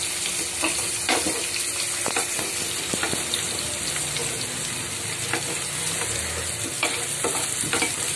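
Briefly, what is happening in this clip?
Chopped onions sizzling in hot oil in an enamel pot, with a steady hiss. A wooden spatula stirs them, clicking and knocking against the pot now and then, more often in the first two-thirds.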